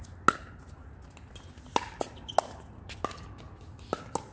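Pickleball rally: paddles striking the hollow plastic ball and the ball bouncing on the hard court, a series of sharp pocks, about seven clear ones, with the loudest about half a second in. Fainter pocks come from play on the neighbouring court.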